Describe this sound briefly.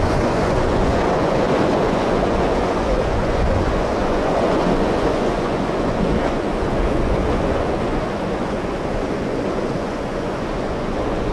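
Ocean surf breaking on an inlet bar, with wind blowing across the microphone: a steady rushing noise that swells and eases.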